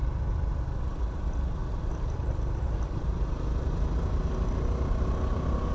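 Steady low rumble of a small motorcycle on the move, a Honda Pop 110i: engine and wind noise picked up by an action camera's microphone.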